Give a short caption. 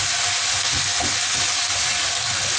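Sliced red onions sizzling steadily in hot oil and sugar in a frying pan, stirred with a spatula that gives soft scrapes and knocks against the pan.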